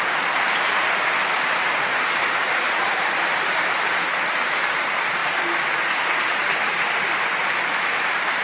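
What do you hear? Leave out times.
Audience applauding after a violin-and-orchestra piece.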